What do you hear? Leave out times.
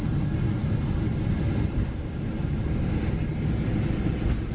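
Cabin noise aboard a Boeing 777-300ER airliner: a loud, steady low rumble of engines and airflow, with occasional faint clicks and rattles.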